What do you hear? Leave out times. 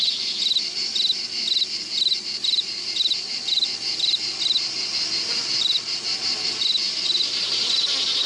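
Crickets chirping in a steady, dense chorus.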